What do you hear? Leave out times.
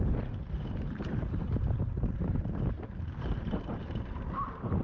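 Wind buffeting a helmet camera's microphone as a mountain bike rolls fast down a dirt and gravel trail, with tyre noise and scattered clicks and rattles from the bike over rough ground.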